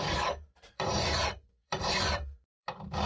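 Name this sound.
sharpening block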